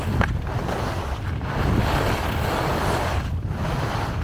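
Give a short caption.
Wind rushing over the camera's microphone during a fast downhill ski run, with skis scraping the packed snow.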